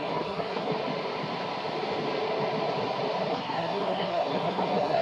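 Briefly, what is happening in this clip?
Shinkansen bullet train running, heard from inside the carriage as a steady rush of running noise.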